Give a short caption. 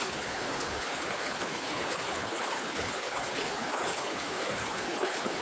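Steady rush of flowing stream water.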